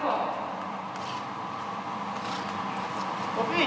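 Indistinct talking in a large, echoing sports hall. No distinct strike or impact sounds stand out.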